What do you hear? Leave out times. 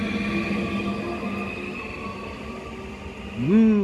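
Škoda RegioPanter electric multiple unit.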